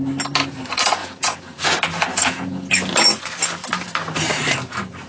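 Metal hand tools and wheel parts clinking and rattling in a string of short sharp knocks, with one louder clank about three seconds in.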